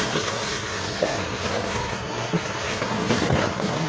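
Rustling and crinkling of plastic-wrapped handbags being handled as one is pulled down from a packed shelf, with a few sharp clicks near the end.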